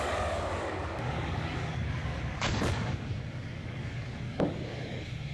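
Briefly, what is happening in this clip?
Javelin anti-tank missile firing.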